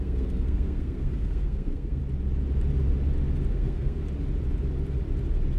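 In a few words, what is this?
car interior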